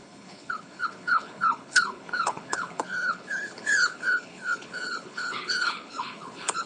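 West Highland white terrier puppy whimpering in a quick series of short, high, slightly falling cries, about three a second, starting about a second in. A few sharp clicks come between them.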